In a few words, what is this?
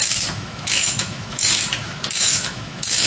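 ratchet wrench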